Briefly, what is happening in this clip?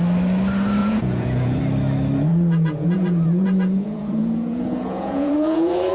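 Sports car engines revving hard under acceleration, the pitch climbing through each gear and dropping at each shift, over and over as cars pull away. A stretch of loud rushing noise comes early on, between the runs.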